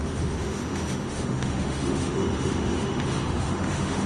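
Chalk scratching on a blackboard as a word is written by hand, with short strokes and light taps, over a low steady room hum.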